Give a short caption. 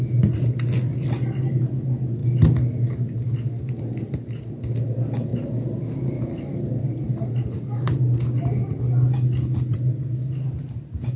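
A metal spoon spreading thick creamy sauce over a paratha, with soft scrapes and many small clicks and taps and a few louder knocks, over a steady low hum.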